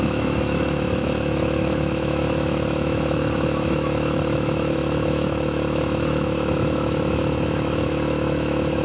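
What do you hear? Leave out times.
Motorcycle engine of a motorcycle-and-sidecar tricycle running steadily while cruising along the road, heard from the sidecar.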